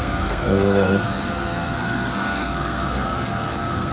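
Electric hair clippers with a comb guard running with a steady buzz, worked over the short hair at the back of the head and neck.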